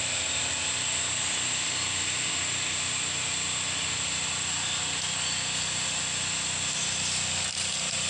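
Steady low mechanical hum with a thin high whine above it, and a few light clicks near the end.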